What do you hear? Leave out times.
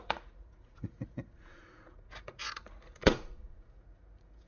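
Handling and pulling apart the modem's circuit boards and plastic parts: a run of sharp clicks and knocks.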